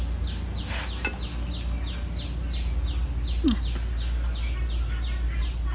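A long, regular series of short, high, falling peeps from a small animal or bird, about three a second, over a low steady hum, with one brief lower falling squeak about three and a half seconds in.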